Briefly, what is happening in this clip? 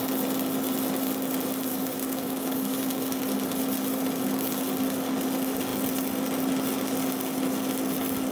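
Stick (MMA) welding arc burning a 3.2 mm 6013 electrode at 125 amps DC.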